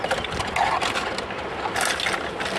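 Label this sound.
plastic bottles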